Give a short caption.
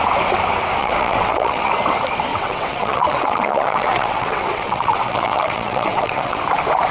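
Kayak paddle strokes through river water.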